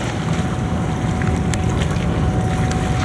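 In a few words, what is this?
crane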